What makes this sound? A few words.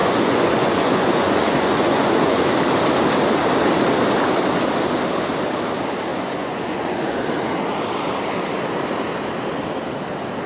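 stream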